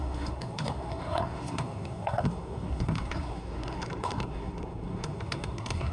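Onion frying in hot olive oil in a cast-iron pan over a campfire, with scattered pops and clicks over a faint steady background.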